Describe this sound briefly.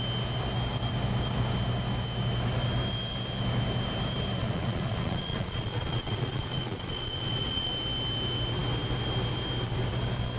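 2001 Jeep Cherokee engine idling with a loud, steady, high-pitched whistle, almost like a tea kettle, over the low engine hum.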